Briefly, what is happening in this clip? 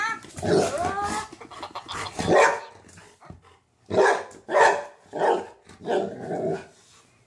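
Golden retriever barking in short bursts.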